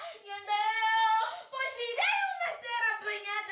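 A woman wailing in long, high, drawn-out cries that rise and fall in pitch, with a brief catch of breath midway.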